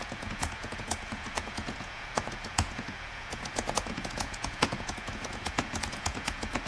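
Typing on a laptop keyboard: quick, irregular key clicks over a faint steady hiss.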